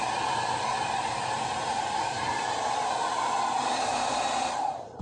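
Hand-held hair dryer blowing steadily while drying a dog's wet coat, then switched off a little after four and a half seconds in, its motor winding down with a falling pitch to silence.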